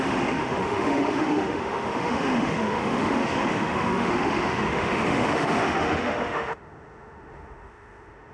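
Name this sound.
train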